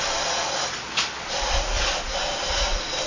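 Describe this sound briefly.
Siegley No. 5 jack plane taking one long stroke along the edge of a board: a steady rub of the iron slicing off a long, thin shaving, cutting cleanly with no chatter.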